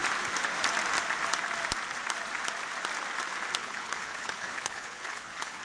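A football stadium crowd clapping in unison, a dense steady applause with sharp single claps close to the microphone, easing slightly toward the end. It is the tribute applause in the 8th minute.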